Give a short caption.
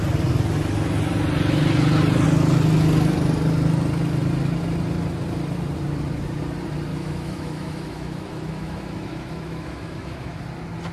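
A motor vehicle's engine passing by.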